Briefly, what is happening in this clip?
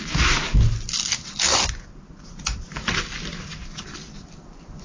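Nylon webbing and hook-and-loop fastener being handled: irregular rustling and scraping.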